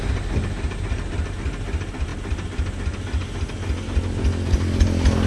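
An engine running steadily with a low, quickly pulsing rumble, under a steady hiss of wind or road noise.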